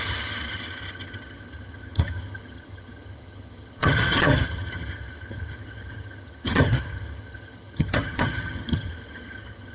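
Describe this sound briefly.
Fireworks display.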